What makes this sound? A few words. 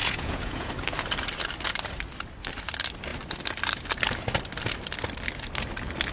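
plastic bag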